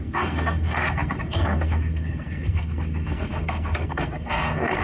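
Thermostat knob of an Air Choice oil-filled radiator heater being turned by hand: faint scraping of the dial with a few soft clicks, the clearest about one and a half seconds in, as the thermostat switches the heating element off and on.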